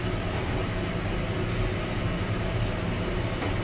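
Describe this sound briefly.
Steady mechanical hum with an even hiss from a running fan or motor.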